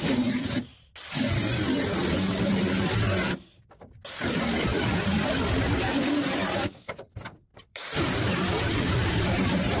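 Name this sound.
power tool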